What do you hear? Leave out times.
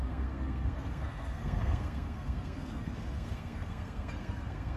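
Low, steady rumble of a rake of Sorefame passenger coaches rolling slowly along yard tracks.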